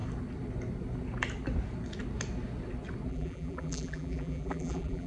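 A person chewing a mouthful of boiled egg and keto bread, with scattered faint mouth clicks and lip smacks.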